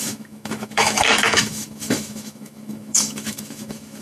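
Small metal tweezers scratching and picking at the plastic wrapper on the end of a battery. There is a burst of scraping about a second in and a single sharp metallic click a little after three seconds.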